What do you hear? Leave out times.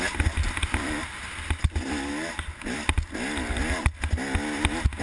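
Dirt bike engine revving up and down over and over as it rides a rough trail. Heavy wind rumble and bump knocks on the helmet-mounted microphone lie over it.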